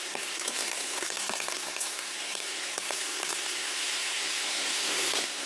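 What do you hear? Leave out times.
Steady rain falling, a constant hiss with many sharp drop ticks pattering through it.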